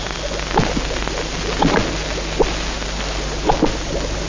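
A man gulping a drink from a vessel: several short swallowing sounds, about a second apart.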